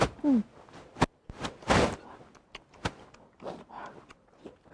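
Eating sounds: chopsticks clicking against a ceramic rice bowl and a metal food tray, a few sharp clicks spread out, with chewing in between.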